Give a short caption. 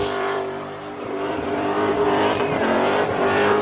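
Dodge Charger V8 revving hard, its rear tyres spinning and squealing as it does donuts.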